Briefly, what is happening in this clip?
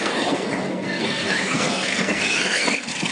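Losi LMT radio-controlled monster trucks racing, their electric motors whining up and down in pitch as they accelerate and slow, over a steady hiss of tyres on gravel.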